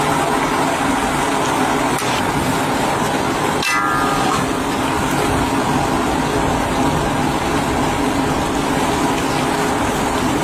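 Large karahi of chicken curry at a rolling boil, a steady bubbling hiss, with a sharp click about two seconds in and another about three and a half seconds in.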